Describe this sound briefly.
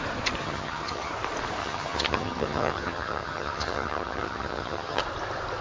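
Shallow mountain stream running over rocks close by, a steady rush of water. A handful of short sharp splashes and clicks stand out over it as a trout is handled in a landing net at the water's edge.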